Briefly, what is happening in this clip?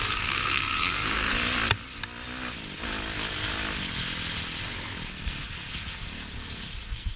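Motocross bike engine ridden hard, heard from the rider's helmet camera.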